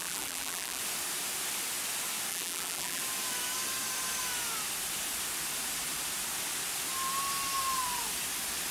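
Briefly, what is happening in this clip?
A steady hiss of open-air background noise, with a few faint, short, arched whistled notes.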